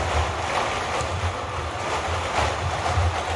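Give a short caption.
ANYmal C quadruped robot's joint actuators running under a high-rate (50–200 Hz) learned control policy as it steps: an uneven, pulsing low hum with rough noise, the sound of the motor vibrations that come from aggressive actuation tracking.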